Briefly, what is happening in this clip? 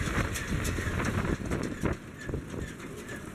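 Wind rumbling and gusting on the microphone outdoors, with clicks of camera handling.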